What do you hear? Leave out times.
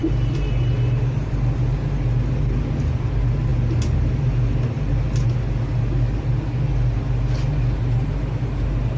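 Steady low rumble with a few faint, light clicks scattered through it.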